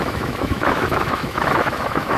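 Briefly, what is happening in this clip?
Small motorcycle riding along a gravel dirt road: engine running steadily, with wind buffeting the microphone.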